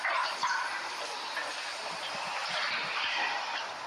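Water dripping and splashing into a toilet bowl as a large snake is drawn up out of it, a steady wet patter.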